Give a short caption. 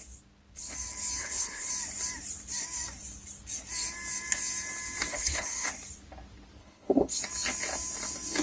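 N20 micro gear motor, rated 200 rpm at 6 volts, running and spinning a small RC model wheel, with a faint steady whir from its gearbox.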